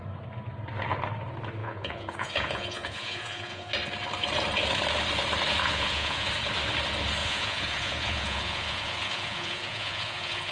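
Mustard oil crackling lightly in a hot aluminium karahi, then chopped okra tipped in from about three and a half seconds in, after which the oil sizzles steadily as the okra starts to fry.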